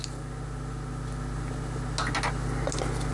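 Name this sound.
puzzle cube pieces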